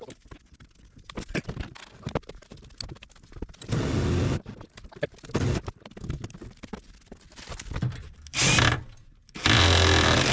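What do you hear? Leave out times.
Gloved hands smearing wet duct mastic over the seams of a galvanized sheet-metal plenum, with soft squishing and scraping.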